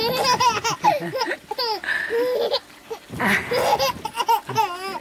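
A baby laughing in repeated bursts of high, wavering laughter.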